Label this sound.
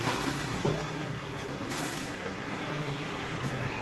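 vehicle engine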